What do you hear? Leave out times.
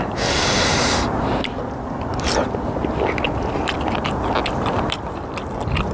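Close-miked chewing of sliced raw skate, with many small wet mouth clicks and crunches of the fish's cartilage.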